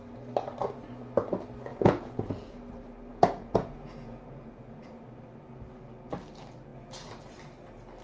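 Hands handling a small white cardboard card box: the lid sliding off and the box set down, a scattered string of light taps, knocks and scrapes, the sharpest about one and a half and three seconds in. A steady low electrical hum runs underneath.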